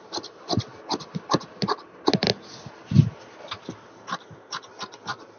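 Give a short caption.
Large tailor's shears snipping through shirt fabric along chalk lines.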